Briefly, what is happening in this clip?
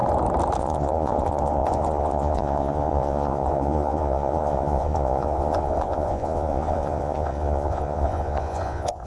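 Steady rush of wind on the microphone and rolling road noise from riding along a street, with scattered small clicks and rattles.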